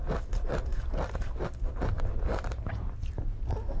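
Chewing of powdery ice coated in matcha powder, a steady run of short soft crunches, about three a second.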